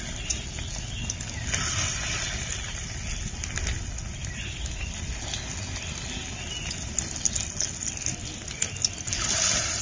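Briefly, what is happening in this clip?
Fish-roe fritter batter (roe, gram flour and egg) frying in hot oil in a kadai: a steady sizzle that swells several times as more spoonfuls are dropped in, with light crackling.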